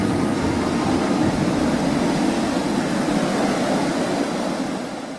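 Ocean surf breaking over coastal rocks, a steady rushing noise that fades out near the end.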